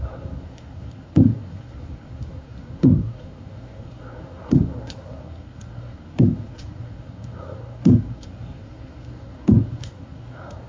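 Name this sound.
lacrosse stick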